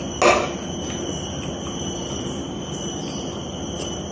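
A single sharp clink of a metal fork against a ceramic dish about half a second in, ringing briefly. Otherwise quiet, with a faint steady high-pitched whine.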